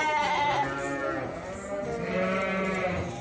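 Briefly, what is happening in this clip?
Wether lambs bleating.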